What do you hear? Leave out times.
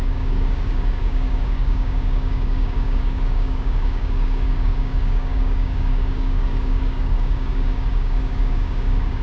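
Double-decker bus running steadily, heard from the upper deck: a low engine rumble with a steady hum laid over it.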